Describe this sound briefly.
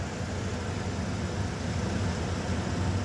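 1995 Ford F-150 engine idling steadily with the hood open, a low even hum with no changes in speed.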